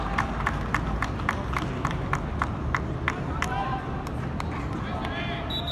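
Shouting voices on and around the pitch over a steady low rumble, with a rapid, even run of sharp claps or taps, about three a second, that stops about three and a half seconds in.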